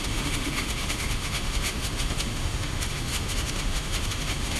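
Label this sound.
painting on paper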